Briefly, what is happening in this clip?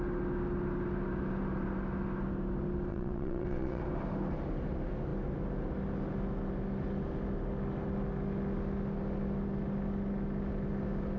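Straight-piped Ford Mustang GT's 4.6-litre V8 droning steadily at highway cruise. Its pitch steps and creeps up and down a little several times as the throttle and speed change.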